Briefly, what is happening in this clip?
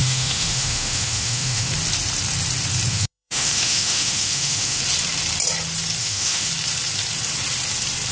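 Sliced potatoes and pointed gourd sizzling in oil in a steel kadai, with a steady hiss.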